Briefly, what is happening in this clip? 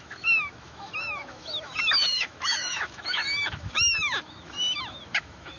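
A flock of black-headed gulls calling: many short, harsh cries from several birds overlapping, coming in quick clusters with brief gaps.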